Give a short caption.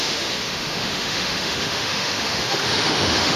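Sea waves washing against a rocky shore.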